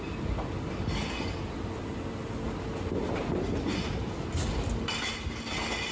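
Mack rear-loader garbage truck with a Leach body running with a steady hum while waste is loaded and crushed in its hopper. High metallic squeals and scraping come from the hopper about half a second in and again through the second half, then the noise drops off sharply just before the end.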